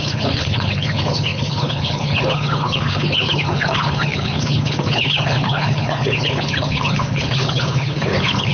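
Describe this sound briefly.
A brood of ducklings peeping and chirping as they feed, with scattered sharp taps of bills pecking in a split-bamboo trough. A steady low hum runs underneath.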